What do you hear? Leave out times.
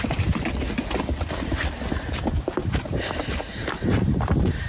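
Footsteps and sheep hooves on grass as a person walks close behind a few Zwartbles ram lambs trotting ahead.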